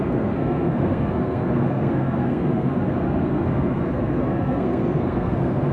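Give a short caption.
Steady drone inside a jet airliner's cabin in flight: engine and rushing-air noise, even throughout, with a faint low hum.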